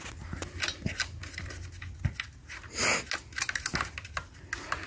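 A toothbrush scrubbing a Stihl chainsaw clean: faint, irregular scratching and clicking, with a short hiss about three seconds in.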